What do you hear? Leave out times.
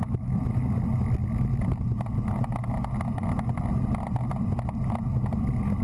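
Wind rushing over a bike-mounted action camera's microphone while riding at race speed in a pack of road cyclists. This is a loud, steady low rumble.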